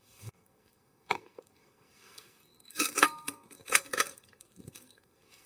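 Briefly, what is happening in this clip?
Kitchen handling sounds.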